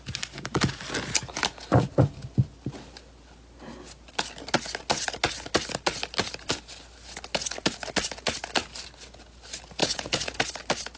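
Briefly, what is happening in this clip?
Tarot cards handled by hand: a deck shuffled, riffled and dealt onto a cloth-covered table, giving irregular clusters of sharp card snaps and slaps with soft sliding between them.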